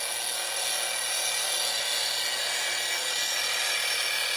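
Bench grinder, its wheel turning at about 3,000 RPM, grinding a bevel onto the steel edge of a double-bit axe: a steady grinding hiss with high ringing tones over the motor's low hum, growing a little louder near the end.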